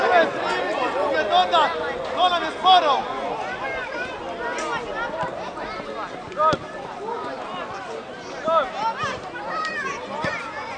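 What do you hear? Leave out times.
Players and onlookers shouting and calling out across an outdoor football pitch, overlapping and indistinct, with a few short knocks here and there.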